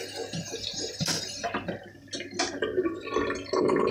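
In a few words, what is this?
kitchen sink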